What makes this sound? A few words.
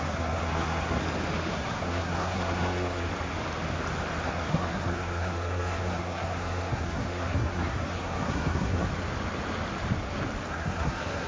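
engine drone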